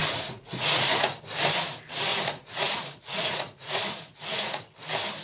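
Brother 950i knitting machine carriage pushed quickly back and forth across the needle bed, knitting rows of waste yarn: a rasping slide on each pass, about nine passes in quick succession, stopping near the end.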